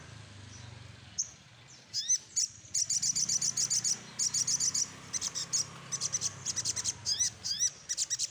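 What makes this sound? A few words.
sunbird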